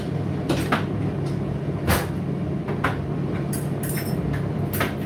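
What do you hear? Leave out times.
Indesit IDC8T3 condenser tumble dryer running mid-cycle: a steady motor and fan hum with irregular knocks and clinks as the load tumbles against the drum.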